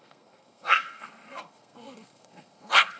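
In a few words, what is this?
dog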